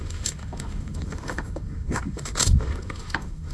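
Irregular clicks and scrapes of an unhooking tool working a deeply taken hook out of a thornback ray's mouth, over a low steady rumble of wind on the microphone.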